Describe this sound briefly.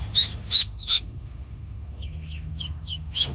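Newly hatched Pekin ducklings peeping.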